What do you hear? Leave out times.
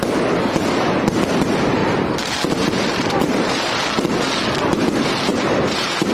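Fireworks display.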